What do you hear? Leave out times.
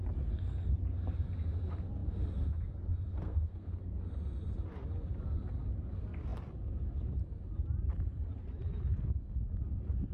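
Strong wind buffeting the phone's microphone, a loud, steady low rumble, with faint voices of people in the background.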